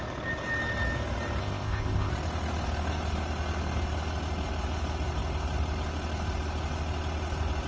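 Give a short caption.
A large engine running steadily at idle, a low even rumble.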